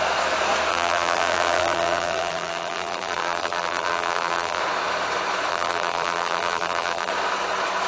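Vehicle engines running while driving slowly behind a combine harvester on a farm road. An engine note drops in pitch about one and a half seconds in, then runs steadily.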